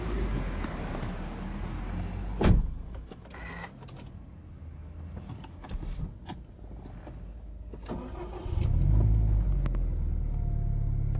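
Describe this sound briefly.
Clicks and a loud clunk from the car's door and interior.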